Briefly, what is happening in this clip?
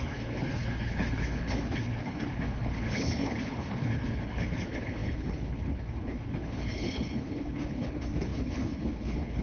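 Passenger trains pulling out of the station, their running gear giving a steady low rumble. High-pitched wheel squeal comes and goes several times.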